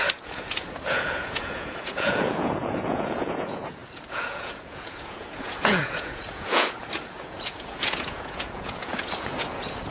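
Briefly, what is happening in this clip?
Footsteps on the gravel ballast of a railway track: a run of irregular crunches and knocks at an uneven pace.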